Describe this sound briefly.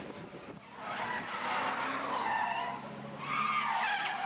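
Two drift cars sliding sideways in tandem, engines revving and tyres squealing as they spin up in smoke.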